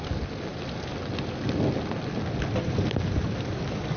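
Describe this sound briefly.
Hail falling onto concrete and into a shallow channel of runoff water: a steady hiss of hail and rain dotted with sharp ticks of single stones striking.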